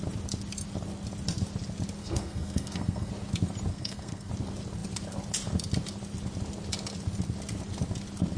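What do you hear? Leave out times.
Wood fire of glowing embers and charred logs crackling, with irregular sharp pops and snaps over a low steady hum.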